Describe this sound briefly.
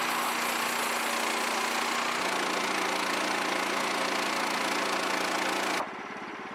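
Engine of a portable bandsaw sawmill running with the band blade cutting lengthwise through a log.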